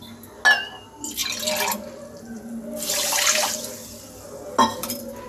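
Water poured from a small bowl onto sugar in a nonstick pan to make sugar syrup, splashing for about a second past the middle. Sharp clicks come a little after the start and again near the end.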